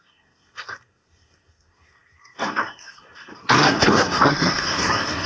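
Wooden shuttering boards being knocked loose from a freshly cast concrete lintel: two short knocks, then a loud clatter about three and a half seconds in that trails off over the next two seconds.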